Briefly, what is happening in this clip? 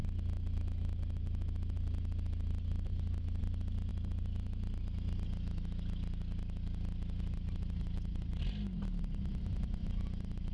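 A vehicle engine running steadily, heard from inside the cab.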